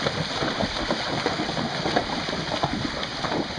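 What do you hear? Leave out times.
Several cob horses wading up a shallow stream, their hooves splashing and churning the water in a continuous irregular patter of splashes. The splashing fades gradually as the horses move away.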